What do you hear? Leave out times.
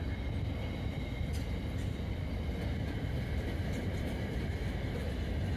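Container freight train's flat wagons rolling past at close range: a steady heavy rumble of wheels on the rails with the odd click, and a high, steady squeal from the wheels held throughout.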